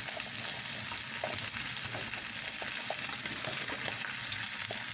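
Beef steaks and freshly added raw onion slices sizzling in hot oil in a frying pan: a steady hiss with scattered small crackles.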